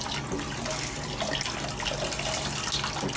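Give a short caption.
Handheld shower running, spraying water onto a wet beagle in a plastic tub, with splashing and occasional knocks.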